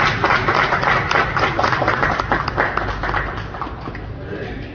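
A small group clapping by hand, dense at first, then thinning out and fading after about three seconds.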